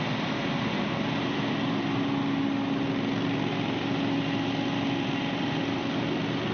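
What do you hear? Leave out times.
Stand-on leaf blower running steadily: a loud engine drone over a rush of air.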